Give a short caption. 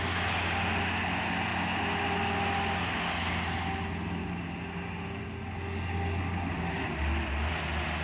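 Compact tracked skid steer loader's engine running steadily as the machine drives and turns on its rubber tracks.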